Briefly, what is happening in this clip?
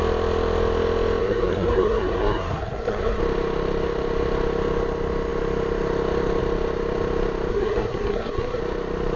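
Motorcycle engine running at a steady road speed on a ride.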